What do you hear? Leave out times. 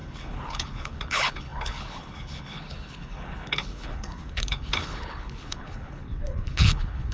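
Gloved hands handling a fiber-optic drop cable and its hanger hardware at a mast clamp, making scattered sharp clicks and rattles with some rubbing.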